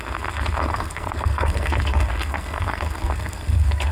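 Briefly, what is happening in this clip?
A pot of water boiling hard: a dense, irregular crackle of bubbles bursting on the foamy surface over a steady low rumble.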